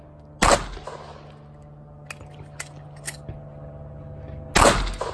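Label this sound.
pistol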